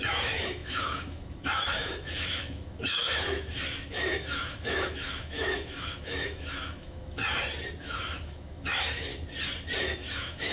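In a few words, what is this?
breathing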